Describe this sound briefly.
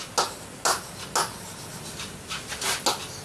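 Stylus tip tapping and clicking on the glass of an interactive touchscreen board while writing.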